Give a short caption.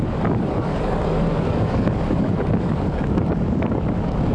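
Steady wind buffeting the camera microphone on the open deck of a moving ferry, a dense low rumble with no break.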